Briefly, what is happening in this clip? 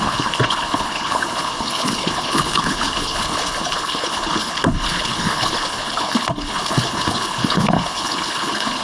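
Water trickling steadily, with scattered sharp knocks.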